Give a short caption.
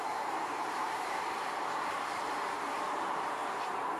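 Steady running noise of a Kawasaki Nippon Sharyo metro train heard from inside the passenger car while it travels between stations: an even, loud rush of wheels on rail that holds level throughout.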